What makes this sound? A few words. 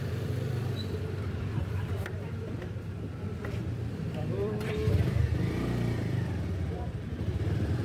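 motorcycle engine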